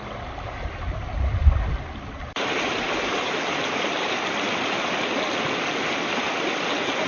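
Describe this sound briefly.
Running water in three cut-together takes: water splashing and sloshing around a vehicle's tyres as it fords a shallow creek.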